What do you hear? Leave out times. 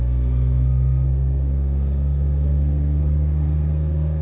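Ford Ranger's 2.3-litre four-cylinder exhaust through a Thrush glasspack muffler, a low steady drone heard from inside the cab while driving.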